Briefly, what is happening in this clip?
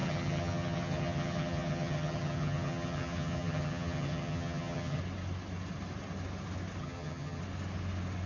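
Diesel engine and threshing gear of a tracked rice combine harvester running steadily while it cuts rice.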